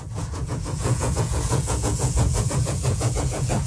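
A steam engine running, its regular exhaust beats coming about seven times a second over a hiss, fading up from silence.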